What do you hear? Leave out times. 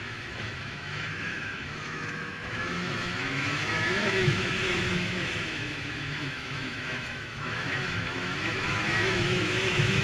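Snowmobile engine running under throttle.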